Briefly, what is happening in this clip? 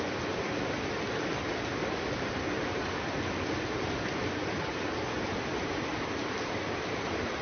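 Heavy rain falling steadily, splashing on parked cars and puddled pavement and pouring from roof drain spouts: a dense, even hiss.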